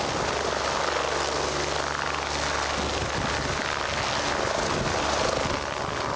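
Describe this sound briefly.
Helicopter's rotor and turbine engine running, a steady low drone that grows gradually fainter.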